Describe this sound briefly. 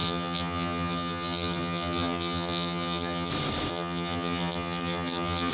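Cabin noise of a Boeing 777-200 on its landing rollout: a steady, even rumble of engines, airflow and runway roll, with a thin steady whine over it.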